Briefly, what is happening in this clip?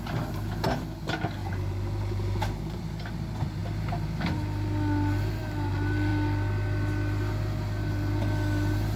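JCB 3DX backhoe loader's diesel engine running steadily under working load.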